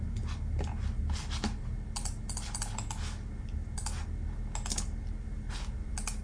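Computer keyboard keystrokes and mouse clicks, irregular and scattered, over a low steady hum.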